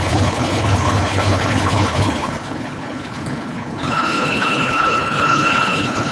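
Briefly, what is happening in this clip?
Tohatsu 50 three-cylinder two-stroke outboard running in a test tank.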